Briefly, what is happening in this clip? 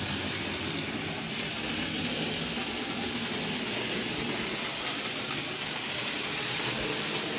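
A model railway locomotive running along the track: its electric motor and wheels on the rails make a steady whirring rumble that swells and eases as it moves nearer and farther.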